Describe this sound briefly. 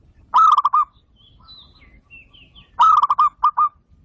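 Barred dove (bato-bato) cooing.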